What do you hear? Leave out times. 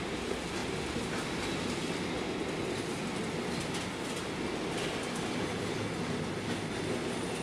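Freight train of rail tank wagons rolling past close by at steady speed, a continuous rumble with the wheels clacking over the rail joints again and again.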